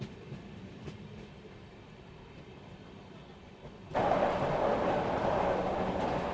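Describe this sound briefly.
Kulik Express passenger train running along the track, its wheels rumbling on the rails with occasional clacks.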